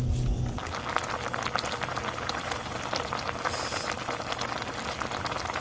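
A low steady hum cuts off about a second in. Then food cooking in a pan gives a dense, crackling sizzle.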